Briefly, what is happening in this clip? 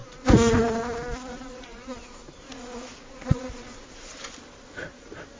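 Swarm of honeybees buzzing around an opened hive, a steady hum. Now and then a knock or click as the hive's wooden boxes and frames are worked.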